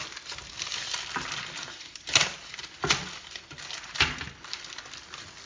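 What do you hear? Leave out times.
Plastic packaging crinkling and rustling while metal furniture brackets and rails are unpacked and handled, with scattered clinks and knocks of metal parts.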